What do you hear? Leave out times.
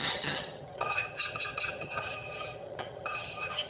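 A metal spoon scraping and clinking against a metal baking pan as icing is spread along its sides.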